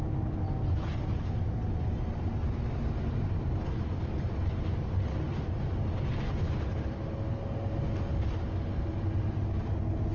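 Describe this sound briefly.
Scania OmniCity N230UD double-decker bus heard from inside the passenger saloon while under way: its five-cylinder diesel engine hums steadily under road and tyre noise, and the engine note shifts a few times. A few brief rattles come from the interior fittings.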